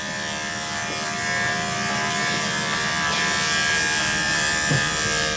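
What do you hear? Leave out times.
Electric dog-grooming clippers running steadily, shearing the dog's coat.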